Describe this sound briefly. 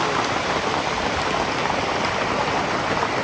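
Steady rain falling and pattering.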